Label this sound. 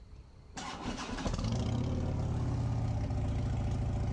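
motorcycle engine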